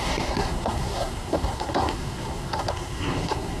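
Baby Lock sewing machine stitching a quarter-inch seam through cotton batik strips, heard as quiet, light ticking and clicking.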